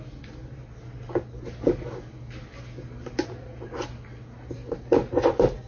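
Scattered light clicks and knocks of small fan parts being handled during reassembly, with a cluster of louder knocks near the end. A steady low hum runs underneath.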